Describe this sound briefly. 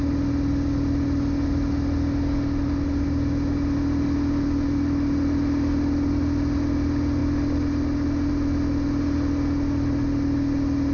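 BMW R1150 GS boxer-twin engine running under way.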